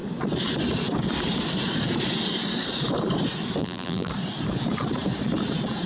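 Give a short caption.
Airbus A320-214's CFM56 turbofan engines running as the airliner taxis and turns to line up on the runway.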